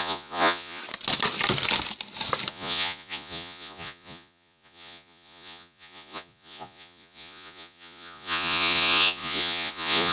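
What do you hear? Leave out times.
Rustling and handling noise close to the microphone: a leather jacket and hands moving, with a few sharp knocks, in two noisy stretches separated by near silence.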